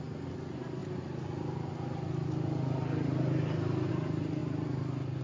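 A steady low engine-like hum that swells toward the middle and then eases off, with a brief sharp high click or chirp near the end.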